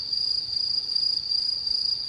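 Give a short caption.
Autumn insects singing in a steady, continuous high-pitched trill.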